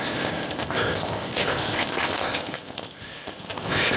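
Footsteps on a dirt hiking trail: a string of irregular scuffs and steps, one sharper step a little past halfway.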